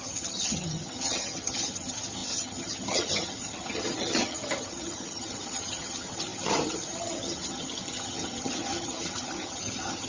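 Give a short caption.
Wooden spatula stirring and scraping a thick creamy gravy in a non-stick frying pan over a steady sizzle of simmering.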